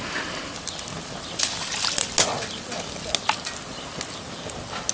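Firewood burning in a steel brazier, crackling with scattered sharp pops, two loud ones in quick succession about two seconds in, over a faint steady hiss of light wind on the microphone.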